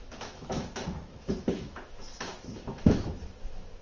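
A string of short knocks and clicks as a flat-screen TV is handled and lifted off its wall bracket. The loudest knock comes about three seconds in.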